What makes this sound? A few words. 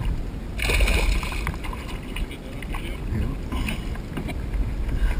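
water splash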